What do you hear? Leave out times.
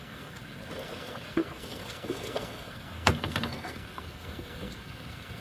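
Steady hiss of rain and water, with a few knocks and a short clatter of bamboo poles being handled.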